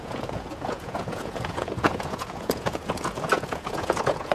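Hooves of several ridden horses clopping at a walk, a quick, irregular run of hoof strikes.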